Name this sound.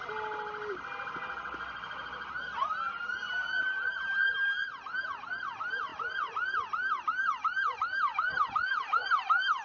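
police siren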